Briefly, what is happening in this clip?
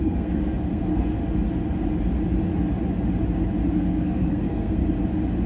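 Steady cabin drone of an Airbus A320-family airliner on approach, engines and airflow heard from a window seat.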